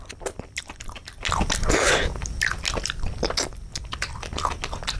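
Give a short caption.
Close-miked eating.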